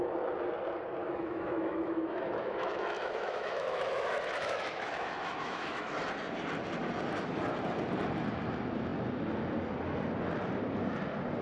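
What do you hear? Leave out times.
F-16 fighter jet's engine running during a display flight: a steady loud jet noise.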